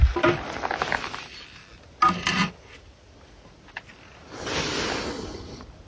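Knocks and rattles of tools against a concrete block being bedded in mortar, with a spirit level set down on it, then a longer scraping rub about four and a half seconds in.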